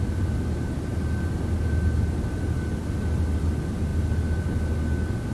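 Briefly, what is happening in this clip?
Camera drone in flight: a steady high whine from its motors and propellers, held at one pitch, over a low rumbling noise that swells and fades.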